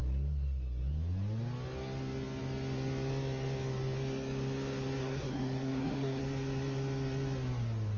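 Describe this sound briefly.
Havoc UTV engine heard from inside the cab while driving.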